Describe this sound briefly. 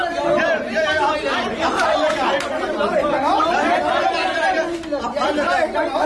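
A crowd of men arguing, many voices talking and shouting over one another at once, without a break.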